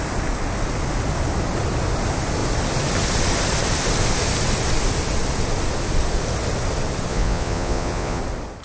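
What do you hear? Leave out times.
Waves washing on a lakeshore, a steady rush of surf that swells and eases.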